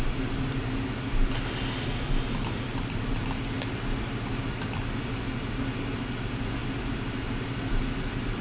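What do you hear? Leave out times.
Light clicks of a computer keyboard and mouse.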